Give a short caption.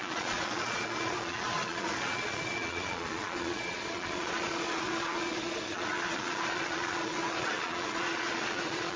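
Ridgid 16-gallon wet/dry shop vacuum running steadily, with a constant motor whine and rushing air through the hose. Occasional clicks and clatters come from wood shavings and debris being sucked up off the concrete floor.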